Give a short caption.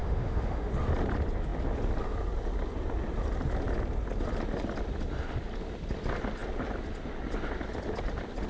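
Mountain bike descending a dirt trail: wind buffeting the camera microphone over the rumble of the tyres on dirt, with scattered clicks and rattles from the bike.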